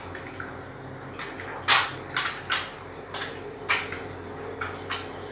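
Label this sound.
plastic bag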